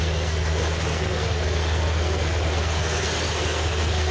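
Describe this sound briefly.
Steady low drone of a ship's engine under the wash of harbour water and wind.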